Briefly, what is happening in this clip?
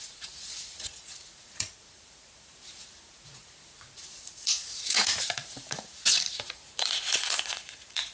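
Paper instruction leaflets and cardboard packaging handled in sporadic rustles and clicks.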